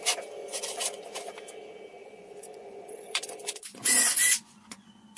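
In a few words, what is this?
cordless drill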